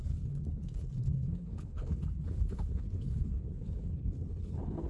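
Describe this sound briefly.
Car driving, a steady low rumble of road and engine noise heard from inside the cabin.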